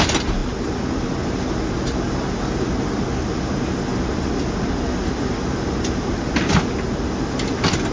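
Steady low machinery hum with a few short sharp knocks and clicks, two near the start and three in the last few seconds.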